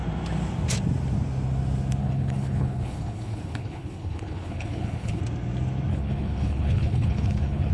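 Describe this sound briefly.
Car interior noise while driving: a steady low rumble of engine and tyres on the road, with the engine hum shifting up and down in pitch several times.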